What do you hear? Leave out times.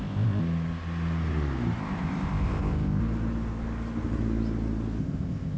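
A motor vehicle drives past.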